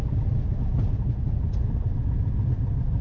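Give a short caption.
Piper PA-28's single piston engine heard from inside the cabin, its note falling as the power comes back.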